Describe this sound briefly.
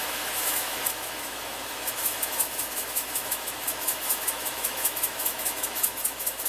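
Chicken livers and chopped onion sizzling steadily in a pot.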